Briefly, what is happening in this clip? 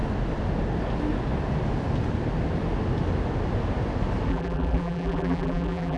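Steady rumble of city street traffic from the road alongside, an even noise heaviest in the low end, with no distinct events standing out.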